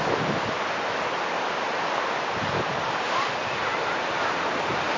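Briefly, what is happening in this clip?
Ocean surf breaking and washing steadily, with wind blowing on the microphone.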